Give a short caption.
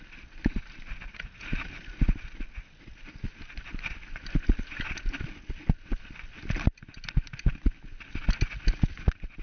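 Mountain bike descending a rough dirt trail at speed: a continuous irregular clatter of knocks and rattles as the bike bounces over bumps and roots, over the steady rush of the tyres on the dirt.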